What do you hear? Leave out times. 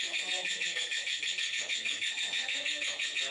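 Cinderella-mutation lovebird giving its long 'ngekek' chatter.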